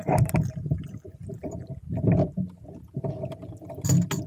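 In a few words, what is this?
outboard motor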